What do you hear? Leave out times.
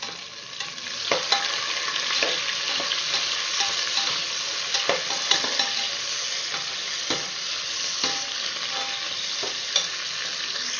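Sliced onions sizzling in hot oil in an aluminium pressure cooker, stirred with a metal perforated ladle that scrapes and clicks against the pot.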